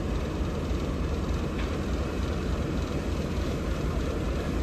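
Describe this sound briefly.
Caledonian Railway 812 Class steam locomotive running slowly, with a steady low rumble.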